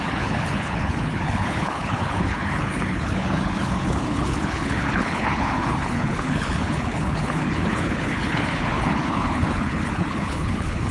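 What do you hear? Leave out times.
Steady road traffic noise.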